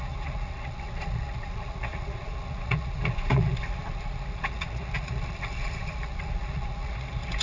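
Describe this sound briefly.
Small fishing boat at sea with a steady low hum, broken by scattered sharp knocks and thumps as handlines are worked and fish are brought aboard.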